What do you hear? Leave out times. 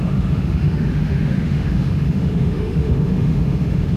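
Steady low cabin rumble of an Airbus A380-800 taxiing on the ground, heard from inside the passenger cabin.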